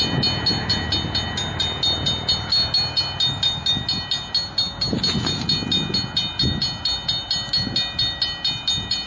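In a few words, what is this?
crossing bell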